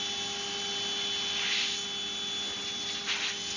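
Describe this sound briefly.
CNC router spindle running at speed with a steady high whine while its spiral bit cuts through MDF sheet, with the rushing hiss of the cut and dust.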